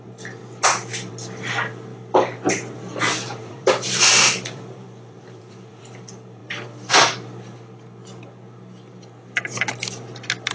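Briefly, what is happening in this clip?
An African grey parrot making scattered sharp clicks and taps while moving about on a plastic TV cabinet.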